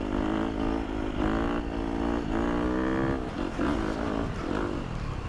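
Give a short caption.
Husqvarna FC 250 single-cylinder four-stroke dirt bike engine with an FMF exhaust, under way at speed.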